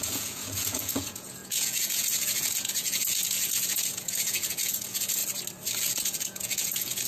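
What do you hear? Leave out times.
Lemons scrubbed by hand with coarse Himalayan salt in a plastic tub: gritty scratching and rubbing in spurts, with a few sharp knocks.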